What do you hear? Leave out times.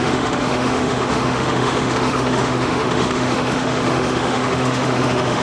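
Bulldozer's diesel engine running steadily.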